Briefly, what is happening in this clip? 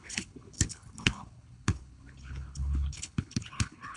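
Pickup basketball game on an outdoor court: scattered sharp thumps and clicks, irregular rather than a steady dribble, with faint distant voices of the players.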